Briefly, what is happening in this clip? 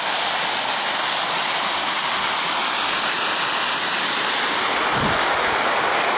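Water running and splashing in a garden water channel and fountain: a loud, steady rush.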